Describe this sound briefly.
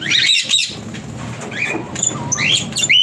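A flock of caged lovebirds chirping and chattering in quick runs of short, high-pitched calls, with occasional wing flaps.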